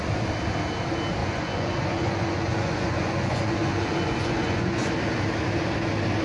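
Steady mechanical drone of a cruise ship's machinery: an even rushing noise with a constant low hum and a steady tone above it.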